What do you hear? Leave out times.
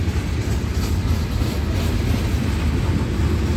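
Norfolk Southern mixed freight train's cars (tank cars, covered hoppers, gondolas) rolling past close by: a steady, loud rumble of steel wheels on the rails.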